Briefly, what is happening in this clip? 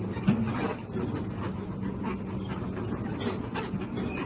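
Kobelco SK200 hydraulic excavator travelling and turning on its steel crawler tracks: irregular clanking of the track shoes and undercarriage over the steady hum of its diesel engine.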